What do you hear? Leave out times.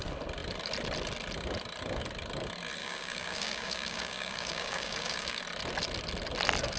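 Mountain bike rolling over a rocky dirt trail: a steady rattle of the bike and its tyres on gravel, with the freewheel hub ratcheting as it coasts and now and then a sharp knock from a bump.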